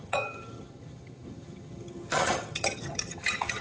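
One ringing clink about a third of a second in, then, from a little past halfway, a fork beating eggs and milk in a bowl: rapid, irregular clicks of the fork against the bowl.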